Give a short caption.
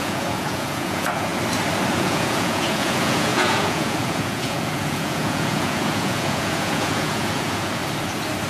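A steady rushing noise runs underneath.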